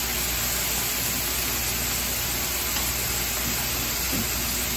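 Beef steak strips sizzling on a flat griddle set to 325, a steady frying hiss.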